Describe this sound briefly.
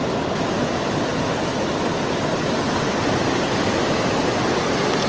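A muddy river in flood rushing and churning over rocks: a steady, loud, unbroken roar of water.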